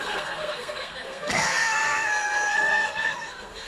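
Audience laughing. About one and a half seconds in, one high-pitched shriek rises out of the laughter and is held for about a second and a half before the laughter goes on.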